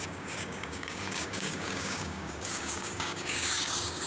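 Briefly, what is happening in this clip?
Pages of a paper book being turned and handled.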